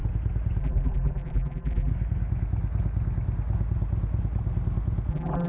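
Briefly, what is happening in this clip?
2013 Harley-Davidson CVO Road King's Screamin' Eagle Twin Cam 110 V-twin idling with a steady low rumble through Vance & Hines exhaust.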